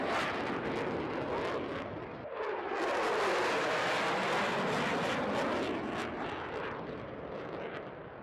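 F-15 twin-turbofan fighter jet flying low past, a loud jet roar whose tone sweeps down and back up as it goes by. The roar eases about two and a half seconds in, swells again with a second pass, and fades near the end.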